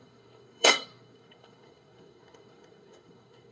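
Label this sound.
cutlery, dog chewing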